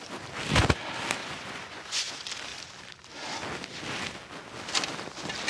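Rake scraping and dragging dry fallen leaves in a series of irregular swishes, with a sharper thump about half a second in.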